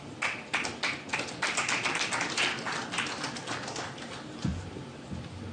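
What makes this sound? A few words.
applause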